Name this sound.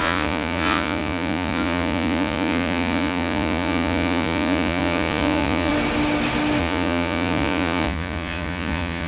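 farm machinery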